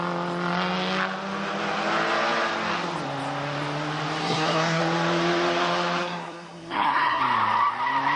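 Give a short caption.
Small Group N 1300–1600 cc rally hatchbacks racing uphill past one after another, their engines revving hard, pitch dropping and climbing again as they lift and shift through the bends, with tyres squealing.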